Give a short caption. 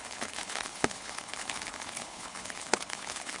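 Steady hiss of water running through a shallow rocky stream, broken by about five sharp ticks.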